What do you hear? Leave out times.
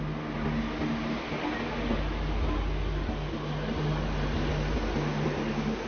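Electric locomotive and double-decker passenger coaches rolling into a station platform: a steady rumble of wheels on rail with the locomotive's low hum.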